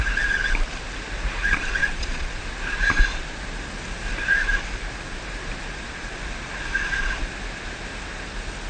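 Fishing reel buzzing in short bursts, about six times, as a hooked fish pulls against the bent rod. A couple of sharp knocks and a low steady rush of water and wind run underneath.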